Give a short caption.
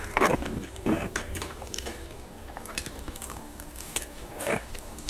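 A person chewing close to the microphone, with crisp crunching bites of fried shrimp amid steady wet chewing.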